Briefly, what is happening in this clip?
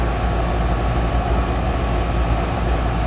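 Steady low outdoor background rumble with a faint hum and no distinct events.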